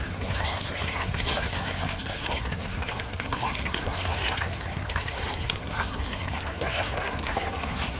Court-St.-Étienne, Belgique - The Thyle river
The Thyle river, on a quiet rural place.
Court-St.-Étienne, Belgium